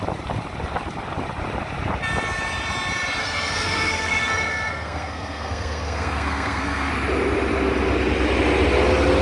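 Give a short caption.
Wind and road rush from a moving motorbike.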